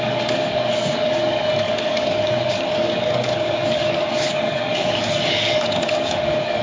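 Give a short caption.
Sheets of golden paper rustling and crackling as they are handled and lifted, with scattered short crisp clicks, over a steady hum.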